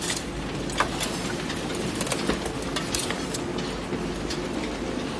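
Recycling-line machinery running: a steady mechanical drone with scattered sharp clicks and rattles.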